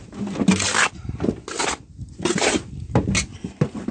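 Moist garden soil being mixed and crumbled by hand in a plastic tub: a series of short, irregular rustling and scraping strokes.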